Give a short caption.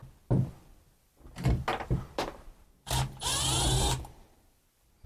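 A few sharp clicks and knocks of metal tools on the chainsaw crankcase.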